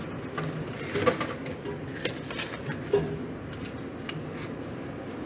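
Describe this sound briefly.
Crinkly rustling and small clicks of black foam insulation being picked and pulled off copper refrigerant tubing at a walk-in cooler's evaporator coil.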